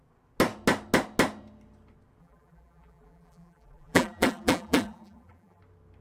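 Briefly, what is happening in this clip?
Small ball-peen hammer tapping a roll pin punch, driving a roll pin home through a rifle charging handle and its finger catch. There are two quick runs of four taps.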